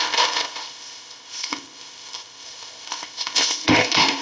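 Coins rattling inside a homemade piggy bank made from a recycled bottle: handling rustle at the start, then a quick run of loud clacks as it is shaken near the end.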